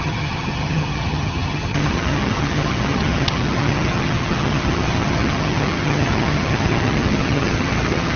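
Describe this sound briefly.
Whitewater of a mountain creek rushing and cascading over granite, a loud steady hiss of falling water.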